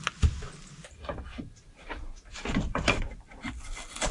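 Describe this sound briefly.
Camping gear being handled by hand.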